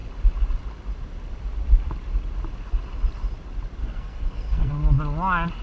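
Steady rush of fast river current with a low wind rumble on the microphone. Near the end a man's voice rises in a short, wavering, wordless exclamation.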